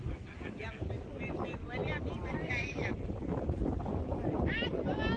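Wind buffeting the microphone in a steady low rumble, with voices of people nearby; a high-pitched voice calls out about four and a half seconds in.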